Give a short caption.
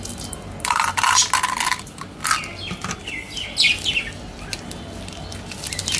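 Hands handling candy packaging: a plastic bottle-shaped candy container opened, candy-coated chocolate beans shaken out, and a wrapper torn and crinkled, in a few loud rustling bursts with small clicks between. Birds chirp faintly in the background.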